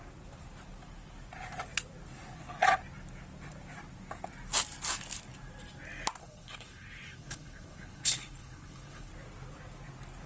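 Hands gripping and turning a whole pomelo on a tray: a handful of scattered short taps and rustles over a steady low hum.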